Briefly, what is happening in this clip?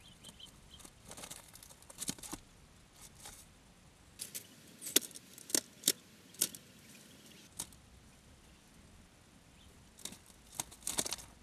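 A chipmunk rummaging among peanuts in the shell.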